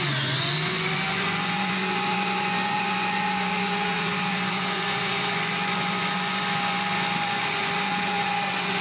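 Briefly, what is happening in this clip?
Bravex electric drywall sander with a 9-inch sanding disc running.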